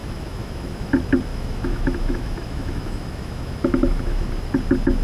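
Soft clicks and knocks in four short clusters from a hanging seed feeder while a northern cardinal feeds on it.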